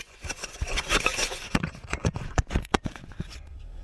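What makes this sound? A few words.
fire engine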